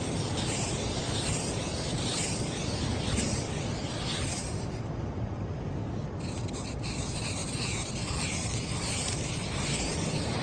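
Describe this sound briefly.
Small sea waves washing in and out over a sandy beach, with a steady gritty scratching of sand grains moved by the water.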